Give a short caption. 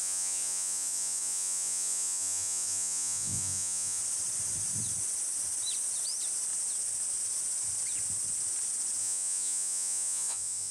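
Steady high-pitched chorus of insects with a few short bird chirps.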